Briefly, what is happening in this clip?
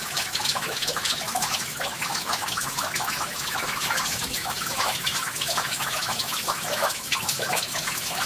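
Water dripping and trickling inside a cave.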